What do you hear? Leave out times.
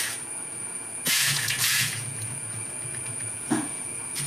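A few short kitchen handling sounds.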